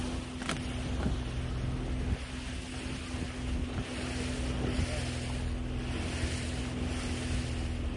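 Fishing boat's motor running steadily under way, a constant hum, with wind buffeting the microphone. A single sharp click about half a second in.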